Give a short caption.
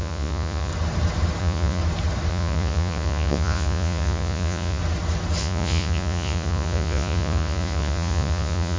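Utility vehicle's engine idling steadily: a low, even drone.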